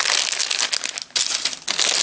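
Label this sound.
plastic bag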